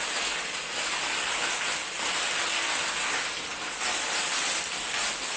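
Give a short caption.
Plastic parcel packaging crinkling and rustling as it is torn open and the contents pulled out.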